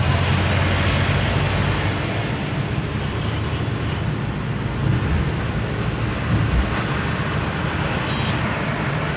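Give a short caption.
Steady road noise inside a moving car's cabin: engine hum and tyre rumble at cruising speed, with a few brief thumps from the road surface.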